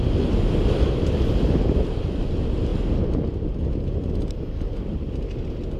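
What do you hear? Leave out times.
Wind rushing over a helmet-mounted camera's microphone at riding speed, with a steady low rumble from the rough gravel trail and a few small ticks.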